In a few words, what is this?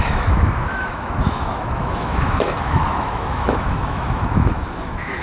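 baseball bat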